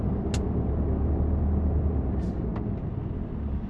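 Lorry cab interior noise on the move: a steady low drone of the engine and tyres on a wet motorway. A short sharp click sounds about half a second in.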